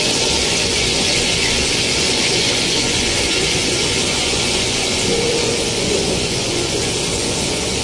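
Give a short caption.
Bone-in beef frying in hot oil with onions in an aluminium pot, a steady sizzling hiss.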